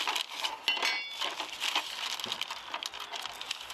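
Small metal parts clinking and rattling as they are handled: an irregular run of light, sharp clicks and clinks.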